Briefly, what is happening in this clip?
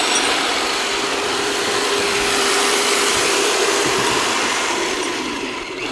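Electric come-along winch motor running, reeling in its line to pull the mini truck onto the tilt trailer.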